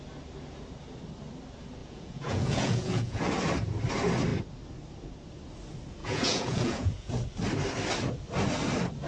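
Automatic car wash water jets spraying onto the car, heard from inside the cabin as two loud bouts of hissing, drumming water, the second starting about six seconds in. A steady low hum runs underneath.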